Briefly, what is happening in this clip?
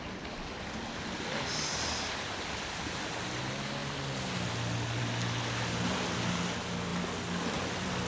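Small waves washing up on a sandy shore, with wind rushing on the microphone.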